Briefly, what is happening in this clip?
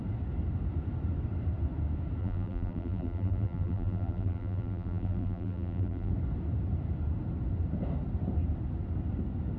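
JR Central 313 series electric train running along the line, heard from inside the front car: a steady low rumble of wheels on rail, with a few faint knocks from the track scattered through.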